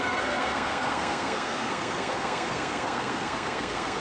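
A steady wash of splashing water from several swimmers racing down the lanes of a pool.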